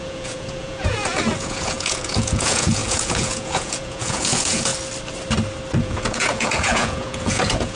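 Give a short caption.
Cardboard Select trading-card boxes being handled and torn open by hand.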